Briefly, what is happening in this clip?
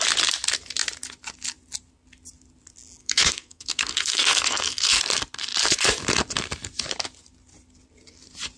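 A Pokémon trading-card booster pack's foil wrapper being torn open and crinkled in repeated crackling bursts.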